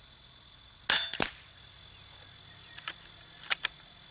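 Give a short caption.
Moderated shot from an FX Wildcat MK2 Compact .25 regulated PCP air rifle: one sharp report.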